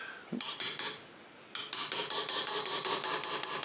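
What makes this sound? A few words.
hammer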